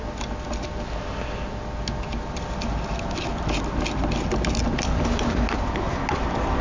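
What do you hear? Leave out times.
Light metallic clicks and taps of a screwdriver working the small screws of a BMW ignition trigger housing.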